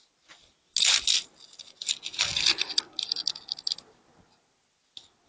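Things being handled nearby: a sharp clack about half a second in, then rustling and light knocks for about three seconds.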